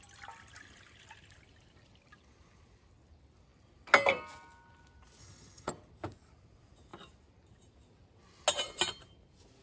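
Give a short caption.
Stainless steel cookware being handled: a few ringing metal clanks of pot, lid and cup.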